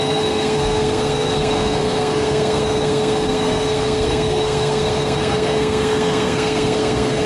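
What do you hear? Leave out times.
Canister vacuum cleaner running steadily with a constant motor whine.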